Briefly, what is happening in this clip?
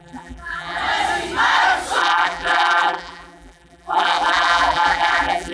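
A massed stand of schoolchildren shouting a school war cry (kreet) together in loud chanted phrases.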